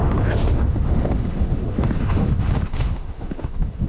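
Mountain bike descending a rough dirt singletrack at speed: wind buffeting the action-camera microphone over a low rumble from the tyres and frame, with scattered clicks and rattles from the bike.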